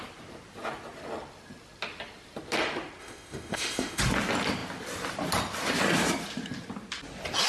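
Scattered knocks, thuds and rustling as tools are handled and dug out of a tool bag. About three-quarters of the way in, a Milwaukee cordless oscillating multi-tool starts and runs with a loud, steady buzz as its blade cuts into the skirting board.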